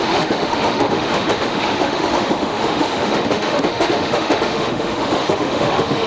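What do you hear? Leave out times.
Train running, heard from on board: a steady rumble with the wheels clattering over the rails.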